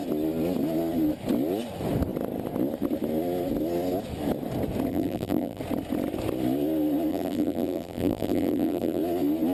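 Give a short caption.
Beta 300 two-stroke enduro motorcycle engine under hard riding.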